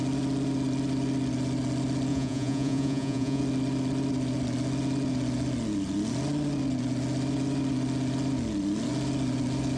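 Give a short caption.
Supercharged alcohol-burning 484 Keith Black Hemi idling with a steady tone, its revs dipping briefly a few times.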